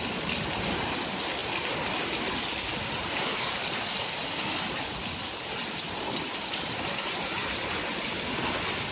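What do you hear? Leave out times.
Heavy downpour: steady, loud rain falling on the paving, lawn and patio cover.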